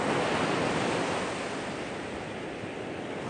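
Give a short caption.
Ocean surf breaking on a sandy beach and washing up the sand, a steady rushing that swells and eases in three long surges.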